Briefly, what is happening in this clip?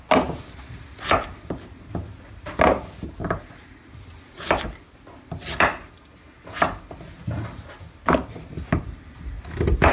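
Kitchen knife chopping through slices of raw Hokkaido pumpkin on a wooden cutting board.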